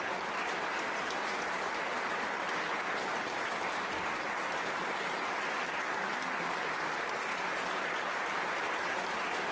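Audience applauding steadily: a dense, even mass of handclaps.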